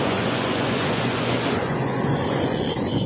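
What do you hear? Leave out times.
Angle grinder with a thin cut-off disc cutting through a stainless steel pipe: a loud, steady grinding hiss.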